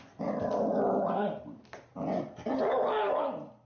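A Shiba Inu growling in two bouts of about a second each, traded with a repeat-back plush toy that copies its growl.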